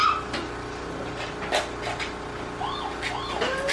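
A young child's high-pitched squeal, falling in pitch, right at the start, then softer wavering baby vocal sounds near the end, with a couple of light knocks from toys in between.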